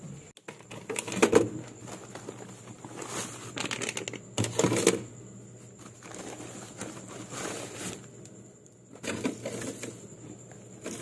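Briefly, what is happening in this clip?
Plastic-wrapped frozen food packs rustled and set into a plastic freezer drawer, with a few louder knocks and crinkles, over a steady low hum.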